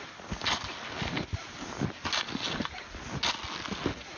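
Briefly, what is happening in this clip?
Sharp clicks and knocks from handling cross-country skis and gear in the snow.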